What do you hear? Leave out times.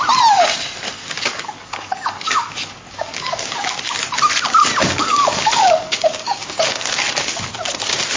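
Four-week-old whippet puppies whining from hunger.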